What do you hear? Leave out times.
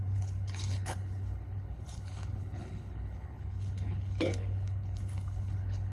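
Cuts of raw venison being handled and set into a stainless steel bowl.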